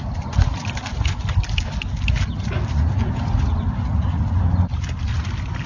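Two Siberian huskies playing, with dog vocal noises, then paws splashing through standing water on a flooded lawn in the second half.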